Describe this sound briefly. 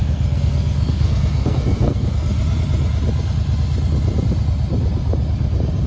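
Harley-Davidson Fat Boy's 1690 cc air-cooled V-twin idling steadily.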